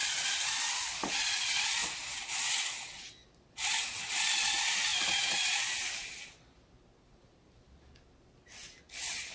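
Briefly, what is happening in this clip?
Lego Technic rock crawler's XL motor driving its four-wheel-drive gear train: a buzzing, whirring gear grind that stops and starts many times.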